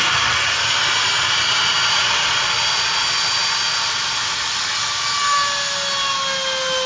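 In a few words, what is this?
router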